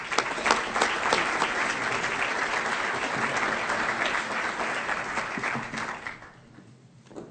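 Audience applauding: dense clapping that dies away about six seconds in.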